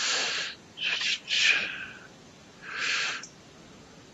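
A person breathing faintly near the microphone: four short breaths in the first three seconds or so, then quiet.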